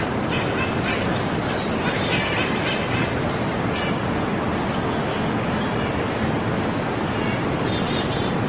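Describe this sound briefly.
Natural outdoor ambience: a steady, even hiss with small birds calling throughout, in quick series of high chirps and short, sharp downward-sweeping calls.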